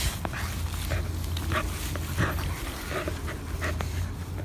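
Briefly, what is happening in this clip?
A pug and a corgi panting and snuffling close up while mouthing a plush toy.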